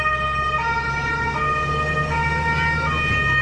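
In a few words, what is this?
siren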